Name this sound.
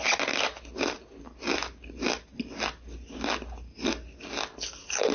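chewing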